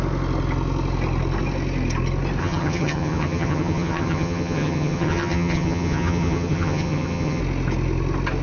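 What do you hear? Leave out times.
JCB 3DX backhoe loader's diesel engine running steadily.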